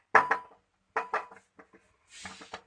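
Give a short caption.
A utensil knocking and clinking irregularly against a glass jar as chillies, garlic and mango pieces are stirred down into vinegar.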